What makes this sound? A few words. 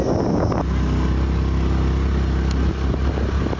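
motorcycle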